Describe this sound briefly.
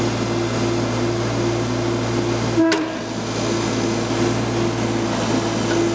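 Kubota diesel engine and hydraulics of a 4-ton mini excavator running steadily at working speed while the boom and bucket swing, with a steady whine over the engine noise and a few sharp clicks and knocks.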